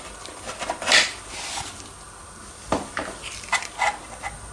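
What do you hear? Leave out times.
Handling sounds from a cordless stick vacuum's dust compartment: clicks and knocks of plastic parts and the rustle of the fabric dust bag as it is unhooked and pulled out. Three bunches of quick clatter are loudest.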